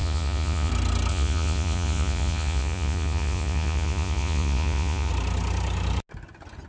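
Powertrac Euro 50 tractor's diesel engine running steadily while working a rotavator. The engine sound cuts off suddenly about five and a half seconds in.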